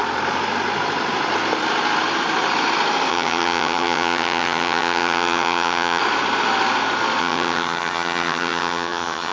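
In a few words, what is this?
backhoe engine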